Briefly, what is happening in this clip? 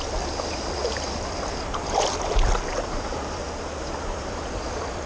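River water running steadily, with intermittent short splashes.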